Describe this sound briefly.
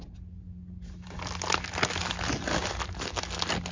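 Clear plastic outer wrap of an MRE pouch crinkling and crackling in bursts as it is handled and pulled at.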